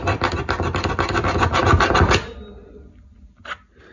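A Japanese screw punch pressed down by hand, its spring-driven spiral bit turning and rasping through the journal's canvas spine and paper to punch a hole. The rapid rasping lasts about two and a half seconds and is loudest just before it stops, with a brief faint scrape about a second later.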